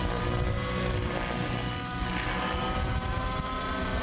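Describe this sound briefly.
90-class T-Rex radio-controlled model helicopter in flight, its motor and rotors making a steady whine whose pitch drifts gently up and down as it manoeuvres.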